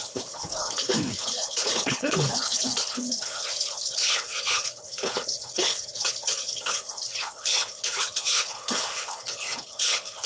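Hot oil sizzling and crackling with frequent pops in a metal wok over a wood fire while a spatula stirs chopped aromatics.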